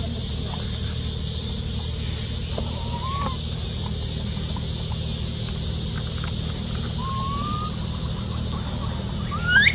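Short rising animal calls over a steady high-pitched hiss and a low hum: three brief upward chirps spaced about four seconds apart, then a louder squeal that sweeps sharply upward about nine and a half seconds in.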